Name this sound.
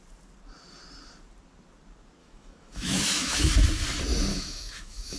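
clothing rustle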